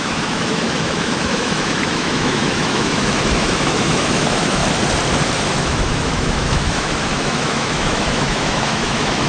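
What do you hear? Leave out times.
Forest stream running: a steady, even rush of flowing water.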